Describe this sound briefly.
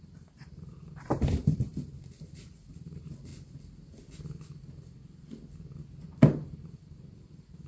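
Black-and-white domestic cat purring steadily and quietly while its cheeks are rubbed.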